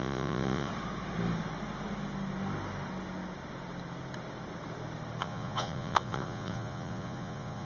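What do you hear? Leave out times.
Steady low hum of an engine running, its pitch shifting a little now and then.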